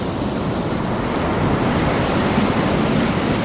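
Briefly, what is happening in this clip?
Ocean surf.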